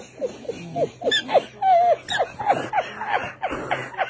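A man laughing hard in a quick run of short, high-pitched 'ha' sounds, about three a second.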